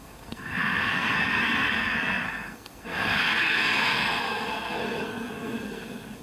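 A person's breathing during a seated yoga forward fold: two long audible breaths, the second longer and slowly fading.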